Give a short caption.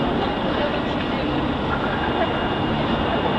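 Steady outdoor city background noise, a mix of distant traffic and people.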